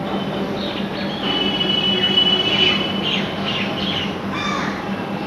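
Crows calling several times in quick succession, over a steady high tone and a low steady hum.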